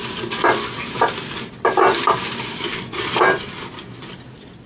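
Folded paper raffle tickets rustling and crinkling as a hand stirs through them in a glass bowl: a string of short, sharp rustles that die down about four seconds in.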